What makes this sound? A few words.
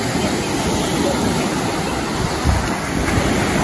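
waves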